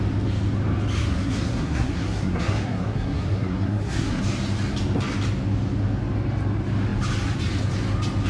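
Steady low mechanical hum with short scraping noises every second or so as a knife cuts through a blue marlin's skin and fins.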